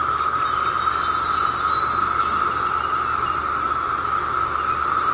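Chorus of cicadas, one steady, even drone, with a few faint high chirps in the first half and a short tick near the end.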